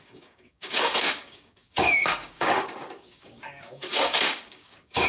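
Nerf Mega XL Big Rig blaster being fired twice, about three seconds apart. Each time there are two quick noisy handling strokes as the blaster is readied, then a sharp shot with a brief whistle from the Mega XL dart, then a knock about a third of a second later as the dart lands.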